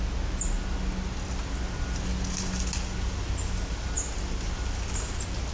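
Feeder-side outdoor ambience: a steady low hum, a few faint, very high, brief bird chirps, and a couple of sharp taps about halfway through.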